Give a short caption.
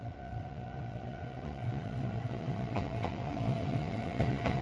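Electric commuter trains passing over a level crossing, with dense rumble and wheel clatter.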